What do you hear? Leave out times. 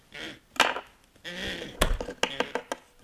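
A few sharp knocks and thumps on a wooden tray.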